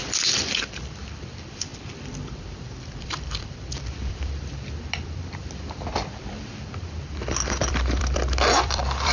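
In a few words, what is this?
slime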